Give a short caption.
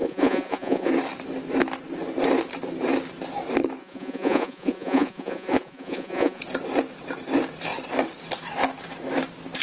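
Shaved ice being bitten and chewed right at a clip-on microphone: rapid, crisp crunching.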